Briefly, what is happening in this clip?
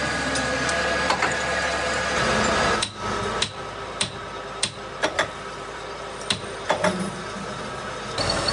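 Machine-shop machinery running with a steady hum, with a few sharp metal clanks.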